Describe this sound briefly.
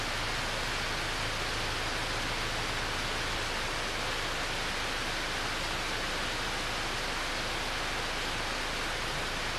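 Heavy tropical downpour: rain falling hard in a dense, steady hiss.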